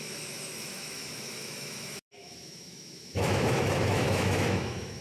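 Portable gas camping stove burner hissing steadily, then a much louder rushing roar for about a second and a half near the end.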